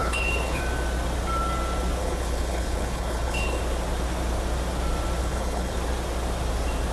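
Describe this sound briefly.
Chimes ringing now and then.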